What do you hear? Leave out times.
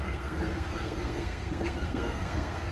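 Loaded covered hopper cars of a Norfolk Southern corn train rolling past: a steady rumble of steel wheels running over the rails.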